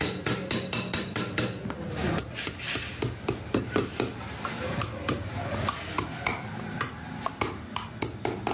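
Cloth-wrapped hand hammer beating thin stainless steel sheet around a steel rod to roll it into a tube: rapid, repeated blows, several a second.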